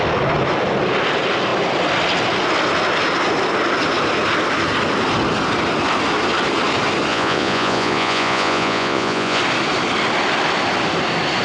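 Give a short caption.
Dash 8-400 (Q400) turboprop's Pratt & Whitney PW150A engines and propellers running loud and steady as the airliner rolls out after landing and slows to taxi.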